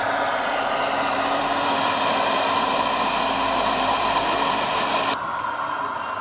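Radio-controlled model trucks running with a steady engine-like drone and a constant hum. About five seconds in the sound changes abruptly to a quieter, duller one.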